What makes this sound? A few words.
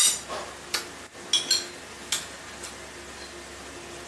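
spoon and bowl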